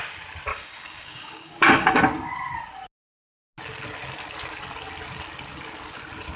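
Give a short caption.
A metal ladle scraping and knocking against a metal wok while stirring pork menudo.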